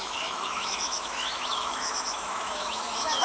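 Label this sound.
insects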